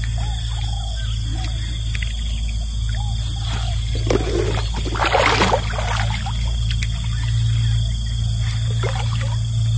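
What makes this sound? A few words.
fish splashing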